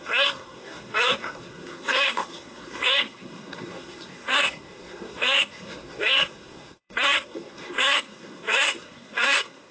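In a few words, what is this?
bird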